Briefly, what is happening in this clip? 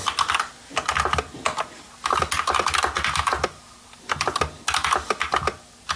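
Typing on a Keychron K2 aluminum mechanical keyboard: runs of rapid key clicks with short pauses between them.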